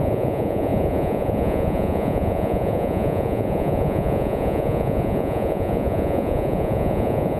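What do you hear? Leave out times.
Loud, steady wind rushing over the camera's microphone during a paraglider flight, with a faint tone that wavers slowly up and down in pitch.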